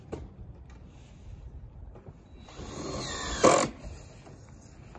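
Cordless drill driving a screw through a metal edge strip at the roof edge. The motor whine builds for about a second, about two and a half seconds in, and ends in one sharp crack.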